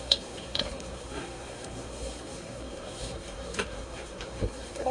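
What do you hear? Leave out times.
Wheel pizza cutter rolling through a baked pizza crust and scraping on a metal pizza tray.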